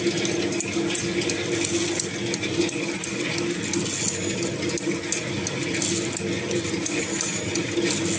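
Rotary bottle filling and capping machine running steadily at production speed: a continuous mechanical hum with a constant tone and light rattling clicks. It runs smoothly enough that a coin stood on edge on its frame stays upright, a sign of low vibration.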